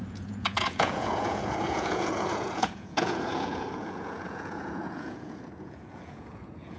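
Skateboard wheels rolling over rough street asphalt, a steady gritty rumble that fades slowly. About a second in come a few sharp clacks as the board is dropped and ridden off.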